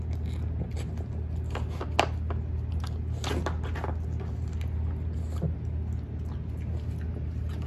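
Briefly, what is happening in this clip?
Boston Terrier puppy working an Outward Hound Nina Ottosson Level 1 plastic treat puzzle: scattered clicks and knocks as it nudges and lifts the plastic bone-shaped blocks, with chewing of the treats.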